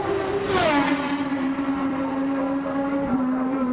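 A racing motorcycle passing at high speed about a second in: its engine note drops sharply in pitch as it goes by, then holds a steady lower note as it heads away.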